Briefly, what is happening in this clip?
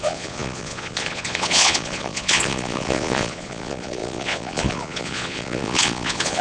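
Domestic pigeons cooing over and over.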